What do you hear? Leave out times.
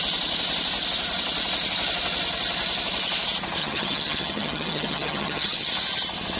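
Sawmill circular saw bench ripping a teak log: the blade's cutting noise over the steady drone of the machine's motor.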